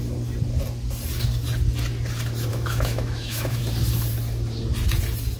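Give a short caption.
Pages of a large photobook being turned by hand: paper rustling and flapping with small scattered clicks, over a steady low hum.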